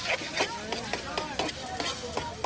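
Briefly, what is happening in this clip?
Beaten egg sizzling as it fries in a hot iron pan, with a metal fork clicking and scraping against the pan as it spreads the egg.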